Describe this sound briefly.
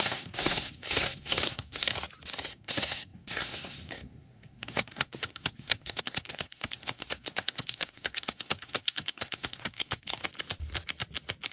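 Crinkling and tapping of plastic packaging as hands handle small clear zip-lock snack bags and peel paper labels from a roll to press onto them. It is a rapid run of sharp crinkles and taps.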